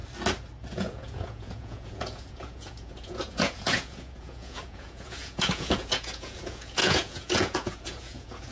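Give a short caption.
Cardboard shipping box being pulled and torn open by hand.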